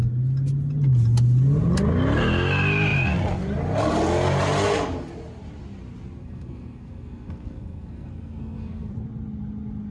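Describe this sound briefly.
Dodge Charger SRT 392's 6.4-litre HEMI V8 accelerating hard, heard from inside the cabin.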